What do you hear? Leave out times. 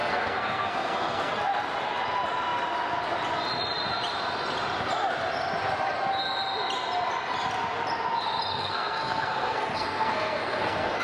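Basketball game in a large gym: a ball bouncing on the hardwood floor, short high sneaker squeaks, and voices echoing around the hall.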